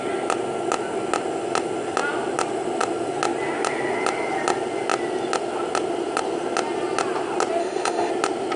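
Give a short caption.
Tenya TIG250PC cold TIG welder spot-welding in fast pulse mode.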